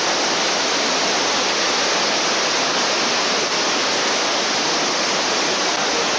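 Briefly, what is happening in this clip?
Fast river rushing over rocks in rapids.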